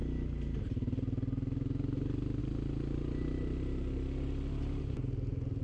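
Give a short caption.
ATV engine running steadily under way, a low, even engine note.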